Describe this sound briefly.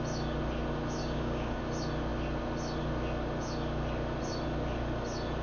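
HTS DC induction heating machine running, its large electric motor spinning the aluminium billet through the superconducting magnet's field: a loud, steady machine hum with several held tones.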